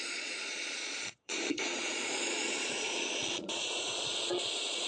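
Spirit box (a radio sweeping rapidly through stations) putting out loud, steady static hiss that cuts out briefly about one and a half seconds in. Tiny snatches of broadcast sound flicker through the hiss.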